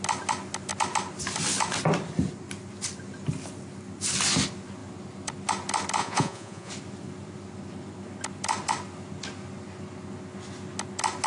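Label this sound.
mouse and keyboard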